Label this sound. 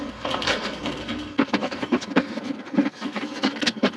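door panel clips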